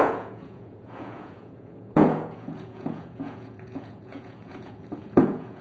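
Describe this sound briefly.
A spatula stirring thick cake batter in a glass mixing bowl, with four sharp knocks against the bowl and lighter scraping and clicking between them.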